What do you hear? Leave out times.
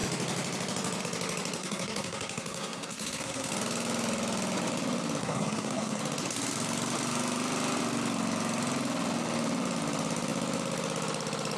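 Murray riding mower's small engine running with a fast, even chug.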